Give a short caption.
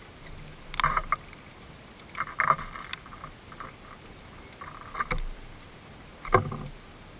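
Soft, irregular taps and scrapes of a house sparrow clinging to and pecking at a fat ball hung in a mesh net inside a wooden feeder.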